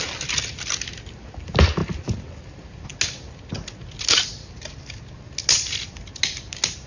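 Dry sticks and twigs being broken by hand for a campfire: a brief rustle, then about six sharp snaps spread over several seconds.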